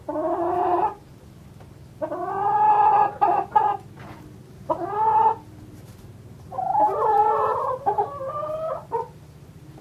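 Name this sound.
chicken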